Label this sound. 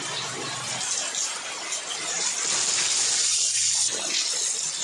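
deep frying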